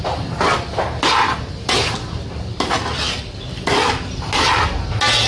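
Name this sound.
stirring spoon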